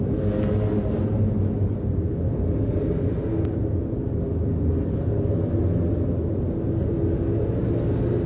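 Steady engine drone and rumbling road noise of motor vehicles travelling through an undersea road tunnel, the sound filling the enclosed tunnel.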